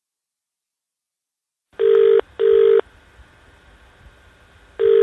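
British-style telephone ringing tone heard down the line as a call rings out: a double ring, two short beeps close together, about two seconds in. The next double ring begins near the end, with faint line hiss between.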